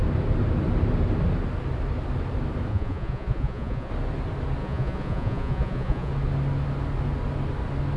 cologne, melchiorstrasse, alte feuerwache, ausstellungshalle, lüftungsventilatoren
einschalten, an- und hochlaufen und abschalten der lüftungsventilatoren in der ausstellungshalle
soundmap nrw:
topographic field recordings, social ambiences
2 August, 00:28